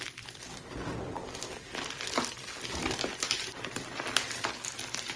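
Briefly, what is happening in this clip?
Plain gym chalk crushed by bare hands: a steady gritty crunching and crumbling as the fingers squeeze and press into the powdery chunks.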